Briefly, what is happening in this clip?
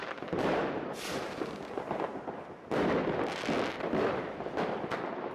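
Fireworks going off in a constant barrage: rockets and firecrackers bursting over one another, a dense mix of bangs and crackling with no pause.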